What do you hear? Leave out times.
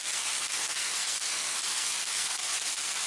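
Heavy rain falling steadily on leaves and grass: a dense, even hiss with scattered faint drop ticks, no thunder.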